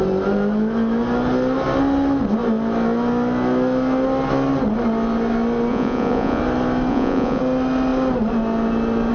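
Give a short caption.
Hill-climb race car's engine heard from inside the cockpit, driven hard.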